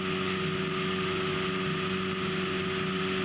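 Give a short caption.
Floatplane's piston engine and propeller running steadily at high power, one even drone that holds its pitch, during the takeoff run from water.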